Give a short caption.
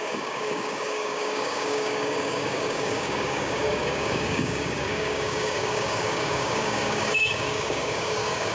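Diesel engine of heavy earthmoving machinery running steadily.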